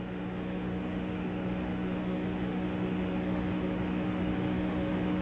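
Two-way radio channel open with no voice on it: steady hiss and a low hum, fading in over the first second. The call just made on it goes unanswered.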